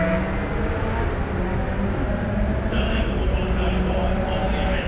Jacksons Ln, Scarborough, UK - olivers mount road racing 2021 ...
bob smith spring cup ... ultra-lightweights qualifying ... luhd pm-01 to zoom h5 ...
22 May 2021